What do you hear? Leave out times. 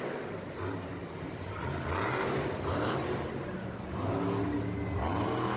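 Monster truck's supercharged V8 engine revving hard over and over, its pitch sweeping up and falling back in long surges as the truck drives and wheelies on a dirt arena floor.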